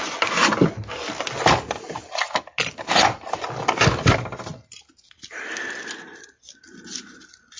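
Loose thin metal transformer core plates from a fence energizer clicking, clattering and scraping against each other and the transformer as they are handled by hand. The clicks come thick and fast for the first five seconds, then thin out into softer scraping.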